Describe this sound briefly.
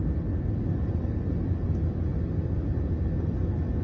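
Steady cabin roar of an Airbus A321 climbing after takeoff, heard from a window seat beside the wing. Its IAE V2533-A5 turbofans run at climb thrust under the rush of air along the fuselage, with a deep rumble and a few faint steady tones.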